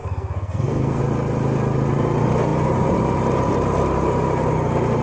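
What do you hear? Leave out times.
Motorcycle engine running as it is ridden along a street, heard from the rider's seat.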